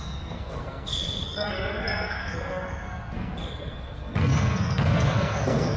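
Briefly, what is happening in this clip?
Basketball bouncing on a hardwood gym floor with sneakers squeaking and players calling out, all echoing in a large hall.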